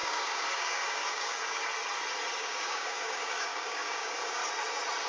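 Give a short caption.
Brass pressurised blowlamp burning at full flame, a loud steady hiss that does not change.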